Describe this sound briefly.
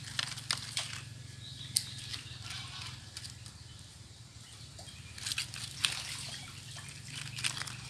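Muddy water sloshing and splashing as a plastic basket scoops it up and throws it out, bailing the last water from a drained fish pond.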